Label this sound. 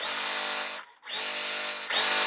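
sewing machine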